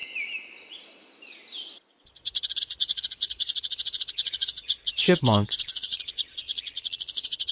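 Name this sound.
squirrel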